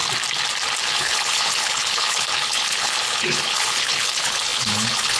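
Pieces of smoked pork belly frying in hot oil in a pan: a steady sizzle with small pops and spatters.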